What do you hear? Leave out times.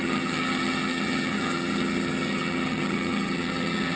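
Yamaha snowmobile engine running at a steady speed under the rider.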